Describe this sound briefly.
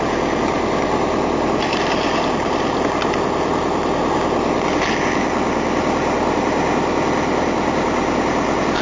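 Ski drag lift running: a steady mechanical hum from the haul cable travelling over the tower's sheave wheels and the drive.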